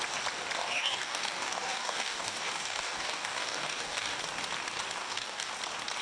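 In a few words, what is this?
applause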